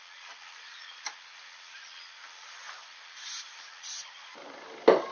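Two short hisses from an aerosol spray can, then a sharp knock a second later, the loudest sound; a faint click earlier on.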